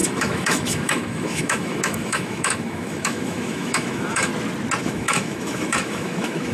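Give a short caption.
Steady low rumble of a fishing boat on open water.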